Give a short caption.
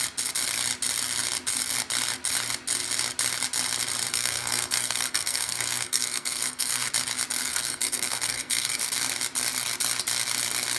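Cheap Harbor Freight wire-feed welder running a bead on heavy-walled steel pipe and angle iron: a steady crackling sizzle of the arc with brief breaks.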